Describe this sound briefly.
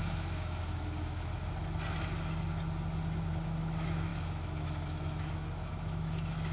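Heavy dump truck's diesel engine running as its hydraulic bed tips and a load of gravel slides out with a steady rushing hiss.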